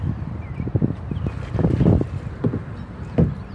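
Wind buffeting a phone microphone, irregular low rumbles with a few knocks, with faint bird chirps in the background.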